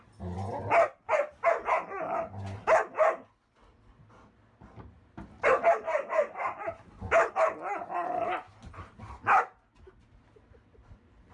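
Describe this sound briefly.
Dogs barking in play: rapid runs of short, high-pitched barks and yips, including a Rottweiler's high-toned play bark rather than a deep guarding bark.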